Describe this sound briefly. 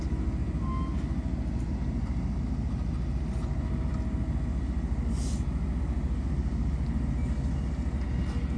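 Asphalt paver and asphalt truck diesel engines running with a steady low drone.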